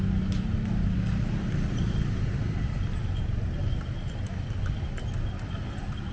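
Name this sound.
vehicle engine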